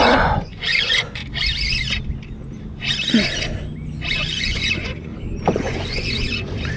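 Fishing reel being cranked in short spells as a small bass is reeled in, a run of brief whirring bursts about once a second.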